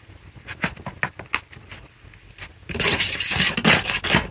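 Packaging being handled and peeled by hand: scattered light clicks and ticks, then about a second and a half of crackly tearing and crinkling from about three seconds in.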